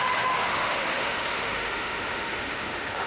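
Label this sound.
audience applause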